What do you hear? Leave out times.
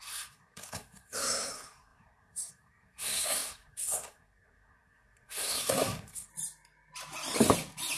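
Axial SCX24 Deadbolt micro RC crawler's small electric motor and gears whining in short throttle bursts as it crawls over rocks, with its tires scrabbling on the stone.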